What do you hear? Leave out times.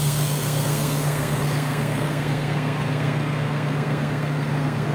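NefAZ 5299 city bus standing at a stop with its engine idling, heard from inside the cabin as a steady low hum.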